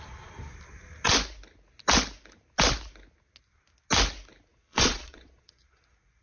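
Five shots from a Heckler & Koch VP9 Match 9 mm pistol: three in quick succession, a short pause, then two more, each with a brief echo.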